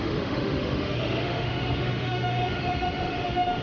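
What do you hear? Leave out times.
Madrid Metro train pulling out of an underground station: a steady rumble of wheels on rail.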